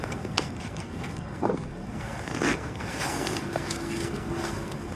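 Rustling and handling noise from very close to a cat, with a few sharp clicks and a short cat call about a second in that falls in pitch.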